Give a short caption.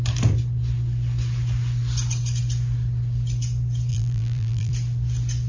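Curved grooming shears snipping repeatedly through a toy poodle puppy's coat in quick, crisp metallic cuts, over a steady low hum.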